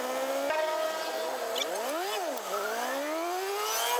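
Jeepney engine heard from inside the passenger cabin. Its pitch climbs steadily as the jeep accelerates in gear, then drops sharply at each gear change, twice, with a quick rev up and down between shifts.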